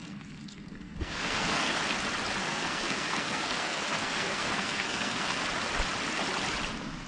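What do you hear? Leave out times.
Rain on a wet fell path.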